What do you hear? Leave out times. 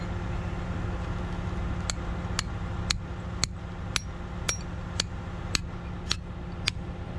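Small sledgehammer striking the threaded steel anchor bolts set in a concrete footer.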